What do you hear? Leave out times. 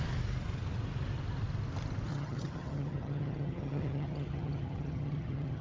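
Road traffic of small motorcycles and scooters with a few cars driving past one after another over a railway level crossing. Their engines keep up a steady hum, and each passing vehicle swells and fades, several times.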